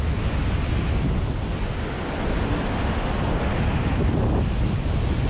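Ocean surf breaking and washing over a rock ledge, a steady rush of water, with wind buffeting the microphone.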